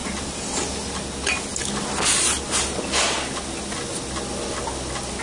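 Handling noises from a small brass model steam locomotive being worked on: a few sharp clicks and knocks with a short rustle around two seconds in, over faint steady ticking.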